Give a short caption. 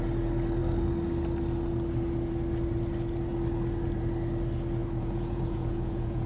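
Motorboat engine running steadily, a low drone with a steady hum.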